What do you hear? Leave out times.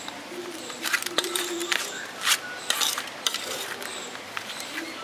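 Mashed boiled potato being mixed with spices in a bowl: irregular scrapes and small clicks against the bowl.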